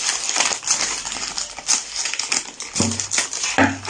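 Plastic courier mailer bag crinkling as it is handled, with a few louder knocks near the end.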